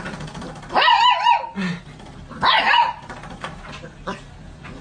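Fluffy puppy giving two short, high-pitched barks, one about a second in and one near three seconds, at a spring doorstop under its paw.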